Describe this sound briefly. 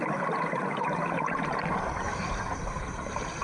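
Underwater recording of a diver breathing through a regulator.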